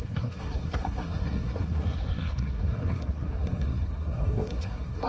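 Car driving over a rough dirt road, heard from inside the cabin as a loud, uneven low rumble.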